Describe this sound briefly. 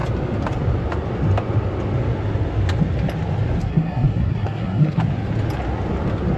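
Steady low rumble of a vehicle's engine and tyres, heard from inside the cab as it creeps along over snow.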